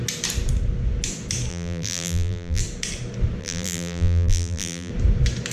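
Hand ratchet clicking in short runs as the cylinder head bolts of a Farmall Cub engine are snugged one after another, with dull knocks of the tool against the head.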